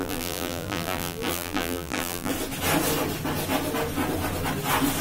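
Chalk writing on a blackboard: a quick run of short strokes as words are written out.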